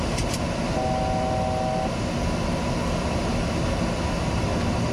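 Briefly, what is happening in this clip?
Steady flight-deck noise of a Boeing 737-800 on approach.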